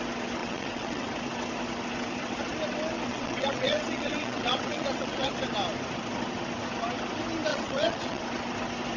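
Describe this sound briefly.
Volvo semi-truck's diesel engine idling steadily.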